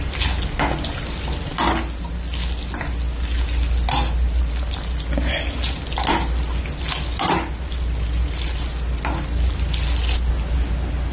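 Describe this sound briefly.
Food-preparation sounds: a plastic seasoning sachet crinkling as it is torn and shaken out over a bowl of instant noodles, with stretches of steady hiss. After the midpoint come a few scattered light knocks and clinks.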